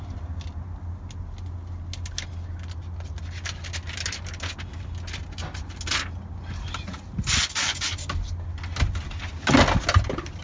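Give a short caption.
Rolled plastic window-tint film crackling and rustling as it is handled and unrolled, with scattered light clicks and a few louder scraping rustles.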